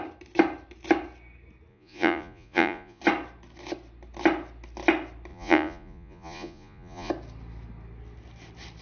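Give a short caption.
Large kitchen knife chopping a red onion on a wooden cutting board.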